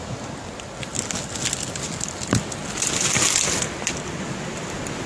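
Light rustling and crackling with a few sharp clicks, the sharpest about two and a half seconds in and a short crackly flurry just after it.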